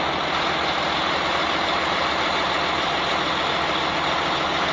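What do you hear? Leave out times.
Lorry-mounted crane truck's engine running steadily to drive the crane's hydraulics as it lifts a load, a constant hum with no breaks.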